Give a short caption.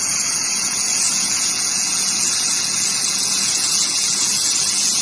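Handheld fiber laser welder running along the seams of a sheet-steel box.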